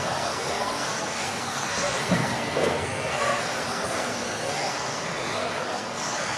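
Several electric RC off-road racing cars running together, their motors whining and rising and falling in pitch as they accelerate and brake. A short sharp knock about two seconds in, like a car hitting the floor or a track marker.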